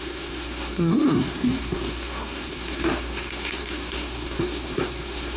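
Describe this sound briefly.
Pork belly (samgyupsal) sizzling as it cooks, a steady frying hiss broken by many small pops and clicks.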